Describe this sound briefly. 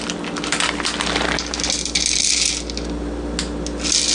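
Mini chocolate chips being scooped and poured into a plastic mixing bowl of oats: many small hard clicks and patters.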